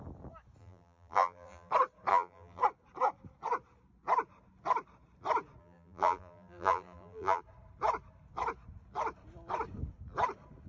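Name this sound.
dog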